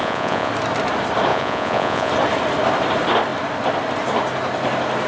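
Running noise heard inside the cabin of an HC85 series hybrid express train moving at speed: a steady rumble of wheels on the rails, with occasional faint clicks.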